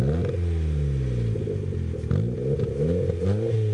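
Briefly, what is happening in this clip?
Ford Fiesta Mk7's four-cylinder petrol engine breathing through a stainless steel Cobra Sport cat-back sports exhaust with twin tailpipes.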